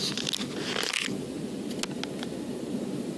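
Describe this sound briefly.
Steady low rumble of a moving train heard from inside the carriage.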